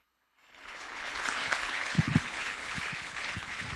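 Audience applauding in a hall, the clapping starting abruptly just under a second in, with a couple of low thumps about two seconds in.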